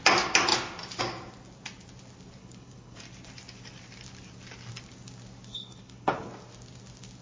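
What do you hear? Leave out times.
Fried rice sizzling on a teppanyaki steel griddle while it is stirred and tossed.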